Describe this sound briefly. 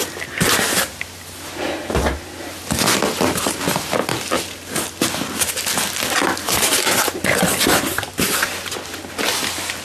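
Cardboard shipping box being opened by hand: packing tape tearing and cardboard flaps and packing crinkling and rustling in irregular bursts.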